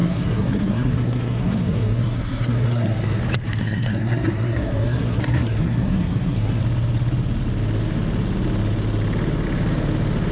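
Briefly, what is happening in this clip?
212cc Predator single-cylinder four-stroke engine driving a Mudskipper longtail mud motor, running steadily under way as it pushes the canoe through the water.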